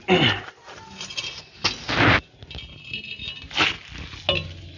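Drum-brake shoe and return springs being handled and fitted: a few short scrapes and metal rattles, the loudest a brief scrape about two seconds in.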